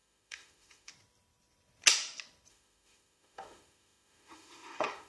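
Renault Clio door lock mechanism clicking and knocking as it is handled, with a few separate sharp clicks and one loud sharp snap a little over one and a half seconds in.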